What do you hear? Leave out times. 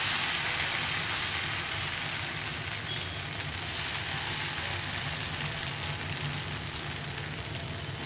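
Thin rice-flour batter sizzling on a hot, oiled non-stick tawa as it is poured from a ladle.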